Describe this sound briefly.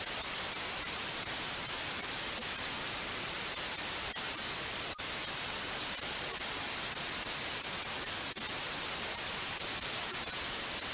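Steady white noise: an even, unchanging hiss, strongest in the high frequencies.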